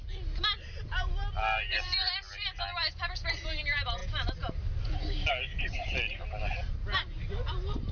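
A young girl crying and wailing in high, wavering cries, over a steady low rumble.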